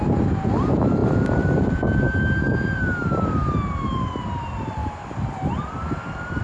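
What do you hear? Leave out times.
Ambulance siren sounding a wail. Each cycle rises sharply, climbs to a peak.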